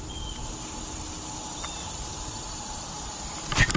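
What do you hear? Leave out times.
Baitcasting cast with a topwater lure.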